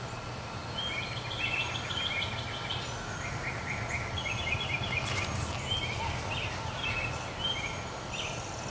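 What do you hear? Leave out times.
Backyard ambience: birds chirping again and again over a steady low hum.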